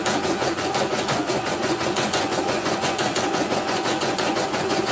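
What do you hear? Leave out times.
CNY E900 computerized embroidery machine stitching a design: a steady, rapid needle chatter over a motor whine.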